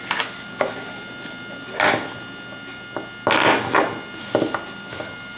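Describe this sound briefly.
Small plastic toy figures being handled and fitted together on a wooden table: scattered light clicks and taps.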